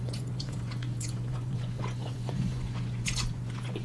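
Close-miked chewing of food: soft mouth clicks and smacks, a few a second, the loudest about three seconds in, over a steady low hum.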